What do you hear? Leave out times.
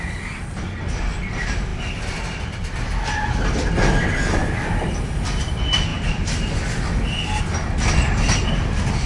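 Container freight train passing close by: a steady rumble of the flat wagons on the rails.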